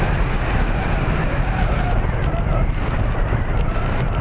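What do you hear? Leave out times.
Airflow rushing over an onboard camera on an RC slope glider gliding with its motor off: loud, steady wind noise, heavy in the low end, with faint wavering whistle-like tones.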